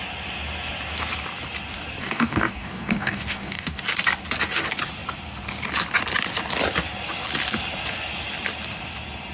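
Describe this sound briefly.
Close-up rustling and crinkling of paper sticker sheets and plastic-wrapped sticker packs being handled, with many irregular small taps and crackles.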